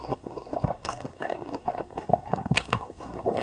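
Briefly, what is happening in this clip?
Close-miked crunching and chewing of a crispy fried chicken drumstick.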